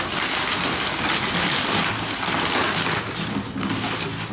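Crumpled packing paper rustling and crinkling as it is pulled out of a cardboard box, a continuous run of irregular crackles.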